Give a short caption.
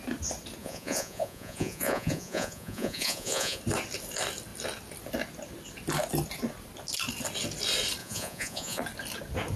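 Close-miked eating sounds: a man chewing and biting chicken curry and rice, gnawing on a chicken leg bone, with irregular sharp crunches and clicks, a few of them loud.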